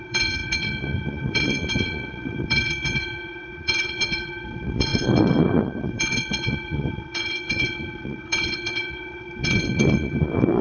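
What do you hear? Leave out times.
Level-crossing warning bell.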